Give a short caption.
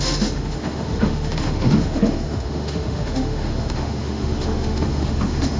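Tracked excavator running, its diesel engine droning steadily while the steel tracks clank as it crawls over loose dirt and rock.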